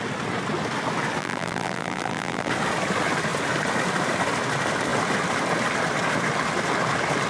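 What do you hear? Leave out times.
Steady rushing hiss of underwater ambience, water noise heard through a submerged camera.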